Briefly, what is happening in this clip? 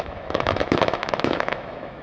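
Aerial fireworks display.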